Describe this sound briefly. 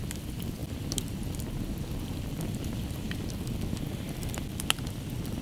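A crackling wood fire: scattered sharp pops over a steady low rush.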